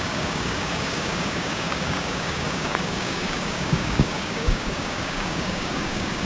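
Steady rushing of a shallow creek flowing over a flat rock bed and a low cascade, with a few low bumps about three and a half to four and a half seconds in.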